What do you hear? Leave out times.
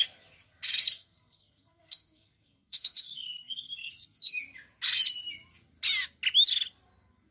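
Oriental magpie-robin singing in an agitated, fighting-mood way: loud, harsh, rapid phrases of sharp sweeping whistles and chattering notes, the rough 'shooting' calls (tembakan) that kacer keepers prize, repeated again and again with brief pauses.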